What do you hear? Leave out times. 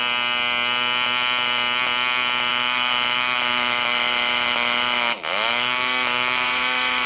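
An ED Bee 1cc model diesel engine from about 1956 catches and runs at high speed, driving its propeller with a steady, high-pitched buzz.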